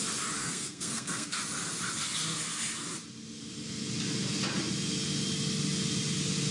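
Compressed-air blow gun hissing as it blasts steel chips out of a freshly rough-milled pocket. The blast breaks off briefly a few times about half a second in, eases for over a second around the middle, then runs steadily, over a steady low hum from the machining centre.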